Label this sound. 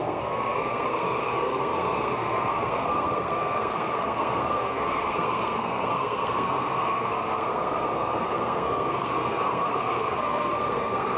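propane torch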